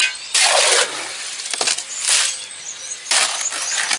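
Steel shovel scraping through wet concrete in a metal wheelbarrow: three harsh scrapes with small knocks between them, the first the loudest, then the sound cuts off just before the end.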